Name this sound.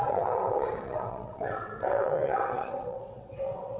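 dog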